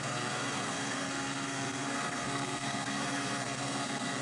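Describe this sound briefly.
Snowmobile engine running steadily at trail speed, heard from on board the sled, its pitch wavering slightly.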